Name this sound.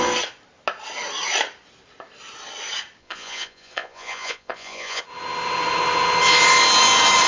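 table saw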